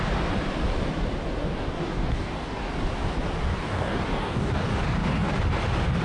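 Wind buffeting the microphone of a handheld GoPro action camera: uneven low rumbling gusts over a steady rushing hiss.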